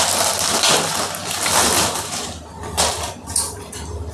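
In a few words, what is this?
plastic packaging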